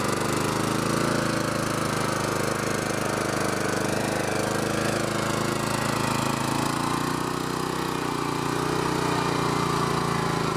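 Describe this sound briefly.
Small engine of a modified riding lawn mower running under load as it drives through creek water and mud, its pitch wavering up and down with the throttle. Water churning around the wheels.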